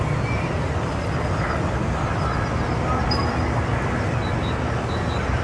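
Steady low outdoor rumble with faint, high small-bird chirps over it, a string of short repeated notes in the second half.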